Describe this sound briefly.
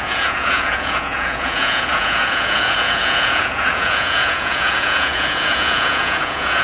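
Handheld propane torch burning steadily, a loud even rushing hiss of flame.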